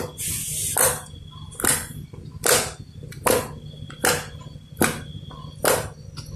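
Fingers poking and pressing green slime in a plastic tub, each poke making a short sticky pop, eight in a steady rhythm a little faster than once a second.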